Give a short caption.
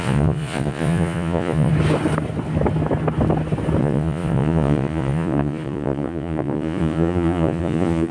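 Fishing boat's engine running steadily under way, a constant low hum, with wind buffeting the microphone and water washing past the hull.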